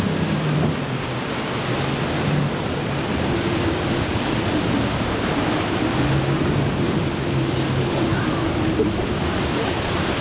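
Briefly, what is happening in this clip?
Wind buffeting the microphone and the rush of surf and wake, over a low drone of outboard engines running at speed.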